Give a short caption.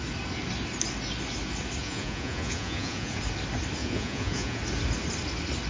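Outdoor ambience: a steady low rumble of wind on the microphone.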